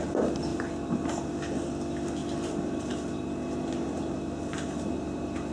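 Two soft knocks in the first half second, then faint scattered taps and rustling: a Pekingese puppy moving about inside her fabric dog house on a linoleum floor.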